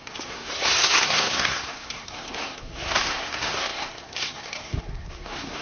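Rainwater pooled in a sagging tarp roof, pushed up from below with a broom, pouring over the edge and splashing down. The main gush comes about half a second in, followed by a couple of shorter spills.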